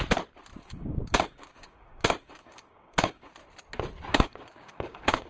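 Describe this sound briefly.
Close gunfire from a firearm being shot rapidly.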